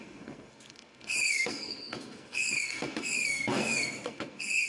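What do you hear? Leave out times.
Fireworks going off in quick succession: sharp bangs and crackling pops.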